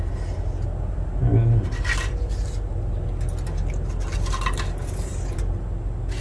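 Tortilla chips being taken from a plate and pushed into a pot of thick beans: a few short, light scratchy crackles spread through, over a low steady hum.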